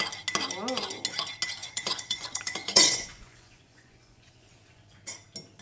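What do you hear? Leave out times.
Metal teaspoon stirring and clinking against the inside of a ceramic mug, dissolving stock powder in hot water.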